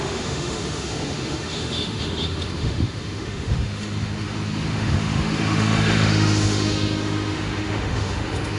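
Road traffic passing: the steady hum of motorcycle and car engines, with a car driving close by about six seconds in, its engine and tyre noise swelling and then fading.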